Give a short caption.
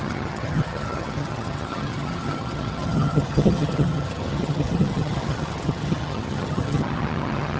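Road traffic going by.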